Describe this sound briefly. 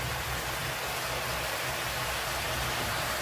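Catfish pieces frying in red curry paste and oil in a wok, a steady sizzle.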